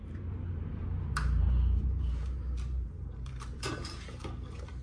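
Light metallic clicks and handling noises from the wire-feed mechanism of a Lincoln Electric flux-core wire welder as the welding wire is threaded back through its guide and drive roll by hand. A sharp click comes about one and a half seconds in and a few more near the end, over a low steady hum.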